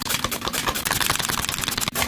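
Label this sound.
spoon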